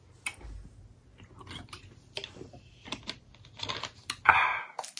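Close-up chewing of airy, crunchy corn puff snacks: a scatter of small crunches and clicks, with a short louder burst of noise about four and a half seconds in.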